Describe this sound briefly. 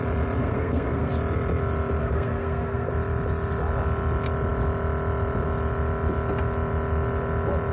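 Steady engine-like hum with several even tones over a low rumble, and a few faint clicks.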